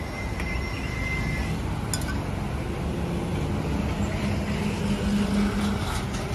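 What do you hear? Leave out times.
Road traffic running close by.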